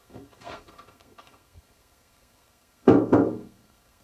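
Two loud knocks on a door in quick succession, about three seconds in.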